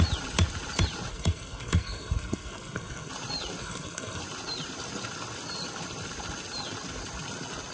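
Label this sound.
tool strikes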